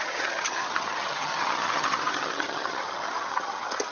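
Steel snow chain on a Mercedes Sprinter's rear wheel being handled and fastened: chain links rattling, with a few sharp clicks, over a steady rushing noise.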